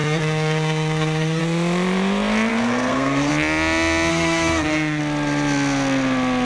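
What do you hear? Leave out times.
Race motorcycle engine heard onboard at full racing pace, its note climbing under acceleration and falling as the bike slows for corners, in several long rises and falls.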